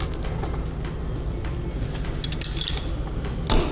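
Small hand tools clicking and scraping on metal parts while a levitating lightbulb's base is pried apart: scattered light clicks, a quick run of sharper clicks past the middle and one louder knock near the end.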